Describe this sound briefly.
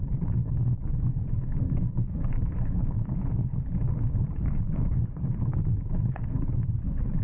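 Wind buffeting the microphone of a camera riding along on a mountain bike, a steady low rumble, mixed with the bike's tyres rolling over a dirt singletrack trail.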